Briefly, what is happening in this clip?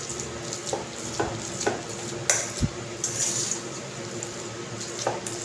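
Steel spoon scraping and clinking against a stainless steel bowl, mixing powdered sugar into thick hung curd, with scattered taps throughout.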